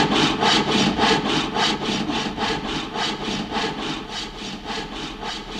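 Hand frame saw cutting wood in quick, even strokes, about five a second, fading toward the end.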